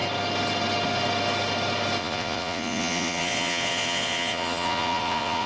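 Metal lathe running steadily while a 5.5 mm drill in the tailstock chuck is fed into stainless steel, drilling the tapping hole for a 1/4 UNF thread. The drill starts cutting about two and a half seconds in, adding a hiss over the machine's steady hum, and a steady whine joins near the end.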